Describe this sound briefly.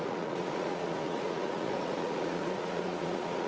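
Vertical band saw running idle with no wood being cut: an even mechanical whir with a constant mid-pitched hum.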